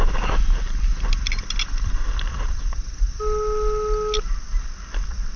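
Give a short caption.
Hand tools working a fiber-optic drop cable: small clicks and scrapes of stripping and cleaving, mixed with handling and wind noise on the microphone.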